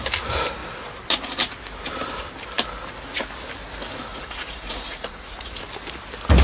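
Handling of a DSLR camera being screwed onto a metal tripod gun rest's camera thread: scattered faint clicks and rubbing, then two dull knocks near the end.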